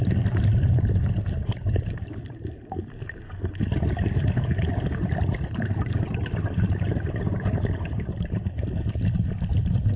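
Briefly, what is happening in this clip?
Scuba diver breathing through a regulator, heard underwater.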